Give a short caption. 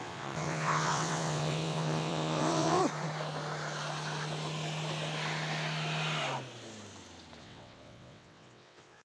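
A car engine held at high revs as the vehicle ploughs through deep mud.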